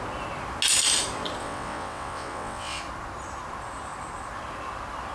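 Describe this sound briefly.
A small propane-oxygen torch being lit: a quick run of sharp metallic clicks.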